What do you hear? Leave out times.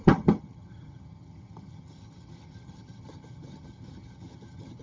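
A cloth rubbing over the finished wood of a radio cabinet panel.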